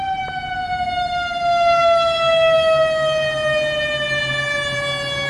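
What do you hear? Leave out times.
Fire engine siren wailing on a 2020 Pierce Quantum pumper.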